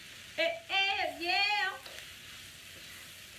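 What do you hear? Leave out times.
Sliced cabbage, onions, ginger and garlic sizzling in sesame oil in a skillet while being stirred, a steady frying hiss. Over it, a woman's voice makes three short wordless, wavering sung phrases, the loudest sounds.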